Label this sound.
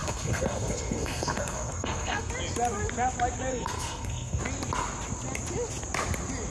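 pickleball paddle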